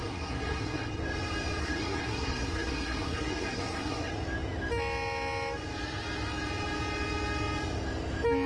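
Train locomotive running at a standstill with a steady rumble, sounding two short horn blasts, one about five seconds in and one near the end.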